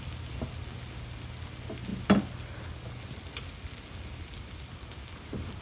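Onions and spice masala sizzling steadily in oil in a frying pan while a silicone spatula pushes holes into the mix, with a few small clicks and one sharp knock about one and a half seconds in.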